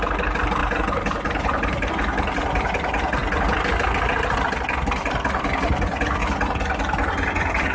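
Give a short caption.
Four-cylinder diesel engine of a Hyundai 1.25-ton truck idling steadily while misfiring, running rough and shaking with one cylinder (number 3) not firing.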